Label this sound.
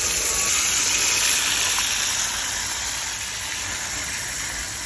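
running water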